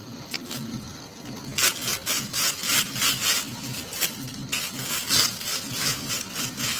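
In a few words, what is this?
twigs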